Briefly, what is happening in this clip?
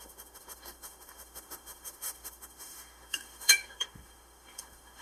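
Chopsticks and hands knocking against a large glass bowl: scattered light clicks and taps.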